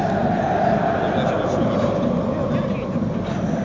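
Stadium ambience from the stands: indistinct voices over a steady hum that sinks slightly in pitch.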